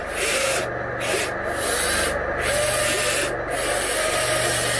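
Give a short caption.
Electric drive motors of a 1/14-scale RC Volvo EC160E excavator whirring as the boom, arm and bucket move, their pitch rising and falling with the stick inputs. The sound stops and restarts abruptly many times.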